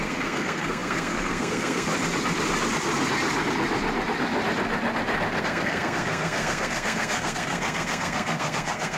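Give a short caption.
Steam locomotives working hard on a steep climb with an express, pilot and banking engines together.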